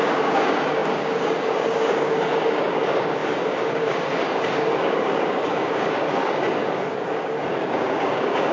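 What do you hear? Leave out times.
Kintetsu 22000-series limited express train pulling out of an underground station and running off into the tunnel.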